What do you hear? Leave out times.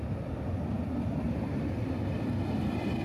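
Stadler FLIRT (PKP Intercity ED160) electric multiple unit moving past along the platform.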